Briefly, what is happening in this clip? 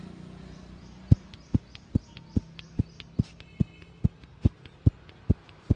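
Rhythmic percussive head-massage strikes.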